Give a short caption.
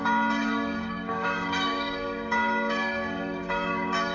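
The Felsenkirche's church bells ringing: a steady, unbroken run of strokes whose tones overlap and ring on between strikes.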